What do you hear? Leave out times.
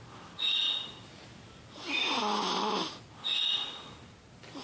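A young child snoring heavily, like a grown-up.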